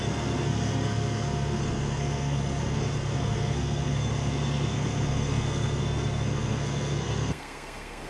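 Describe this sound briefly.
Heavy vehicle engine of an Iskander missile launcher running steadily with a deep hum while the missile is raised upright.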